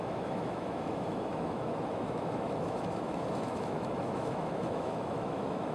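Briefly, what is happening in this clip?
Steady airliner cabin noise during the climb after takeoff: engine and airflow noise heard inside the passenger cabin, even and unbroken.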